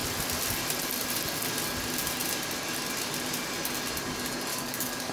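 Steady rush of fans and moving air from a 5 lb coffee roaster, with a rapid scatter of faint high ticks: the beans snapping in second crack.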